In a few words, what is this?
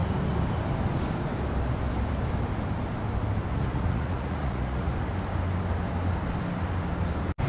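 ambient noise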